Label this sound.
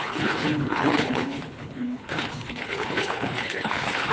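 plastic bag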